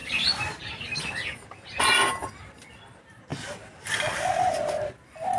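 A dove cooing twice near the end, with small birds chirping. About two seconds in, a short scraping rustle, which is loudest.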